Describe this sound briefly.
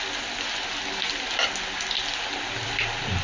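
Breaded chicken drumsticks deep-frying in hot oil in a stainless steel pan: a steady sizzle, with a few sharp clicks of metal tongs against the pan as the pieces are turned.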